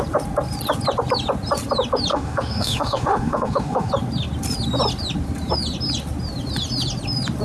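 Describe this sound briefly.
Chicks peeping steadily.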